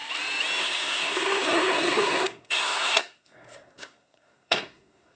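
Cordless drill running into the wood of a plywood sled, a steady whine for about two seconds, a brief stop, then a second short burst. A single sharp knock follows about a second and a half later.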